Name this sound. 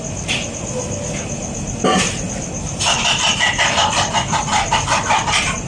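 cat eating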